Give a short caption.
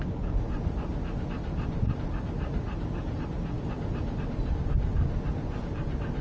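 Wire fox terrier panting steadily, open-mouthed, in the heat.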